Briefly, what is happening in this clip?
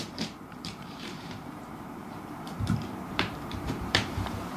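A cat batting a hard dried persimmon seed across a wooden floor.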